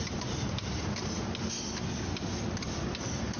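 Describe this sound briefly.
Automatic paint spraying machine running: a steady air hiss with a fast, continuous mechanical clatter.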